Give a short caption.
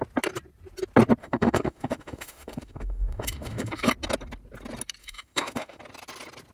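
Irregular clinks, clacks and knocks as the metal fittings of a Bosch PBD 40 drill press, its parallel guide and clamp, are handled and fitted onto the base plate during assembly.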